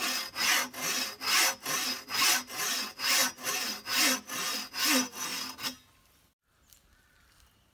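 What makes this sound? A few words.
hand saw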